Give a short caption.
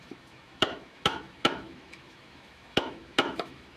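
Mallet striking a wood chisel as the inside of a wooden trough is carved out: sharp knocks in quick groups of two or three.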